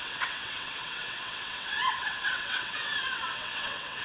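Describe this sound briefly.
Steady rushing hiss of a waterfall and water cascading over rock.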